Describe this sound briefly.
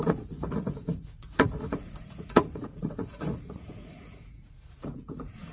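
A screwdriver with a socket bit turns out a screw inside a plastic dashboard recess, giving a run of irregular clicks and taps of metal on screw and plastic.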